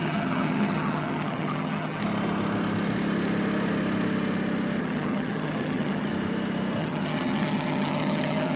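Small engine of a giant high-wheel swing bike running steadily as the machine drives along, a constant, even hum.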